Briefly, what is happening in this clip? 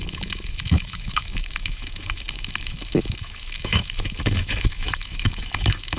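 Underwater sound heard through a submerged camera.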